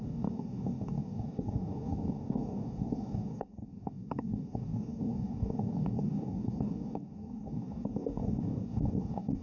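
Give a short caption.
Muffled low rumble of tidepool water heard through the microphone of a camera held underwater.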